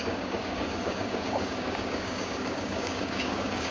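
Bicycle being ridden along a concrete path: a steady rolling noise with a light continuous rattle from the frame and wire basket.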